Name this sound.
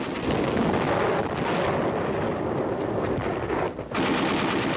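gunfire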